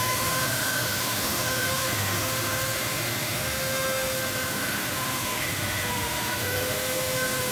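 Robot-held random orbital sander running steadily as it sands gray primer on a cabinet door: a steady whine that wavers slightly in pitch, with a hiss underneath.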